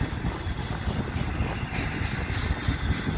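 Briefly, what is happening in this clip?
Double-stack intermodal well cars of a freight train rolling past: a steady rumble of steel wheels on rail.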